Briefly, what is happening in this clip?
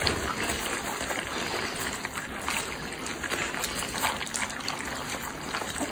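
Old English Mastiff puppies eating together from a shared dish: faint, continuous lapping and smacking of wet food, with small clicks and a few louder ticks.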